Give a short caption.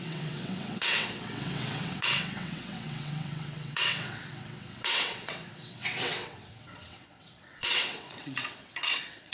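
Hammer tapping on a drift rod against a submersible pump motor stator, driving insulated winding wire into its slots during rewinding.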